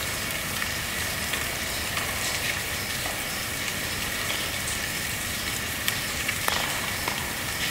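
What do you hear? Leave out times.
Recorded rainfall: a steady soft hiss of rain with many small scattered drop ticks and a few louder drips.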